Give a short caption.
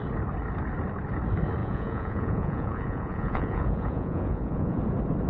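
Wind buffeting the microphone of a handlebar-mounted camera on a moving bicycle, a steady rumbling rush with road noise underneath and a few faint ticks.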